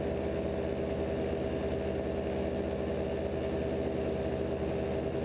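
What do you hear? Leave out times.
Paramotor engine and propeller running steadily at a constant cruise setting, one even pitched hum with no change in speed.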